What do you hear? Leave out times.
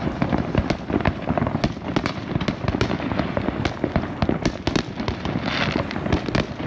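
Aerial fireworks display.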